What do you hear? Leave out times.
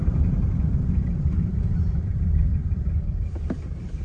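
Steady low rumble of a car in motion: engine and road noise.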